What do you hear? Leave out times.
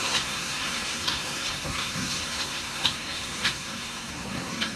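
Green vegetables sizzling in a hot wok, stirred with a metal spatula that clicks and scrapes against the wok.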